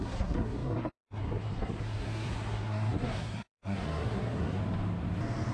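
Fishing boat's engine running at speed with a steady low hum, under heavy wind buffeting on the microphone and the rush of the wake and spray. The sound drops out completely twice for a moment.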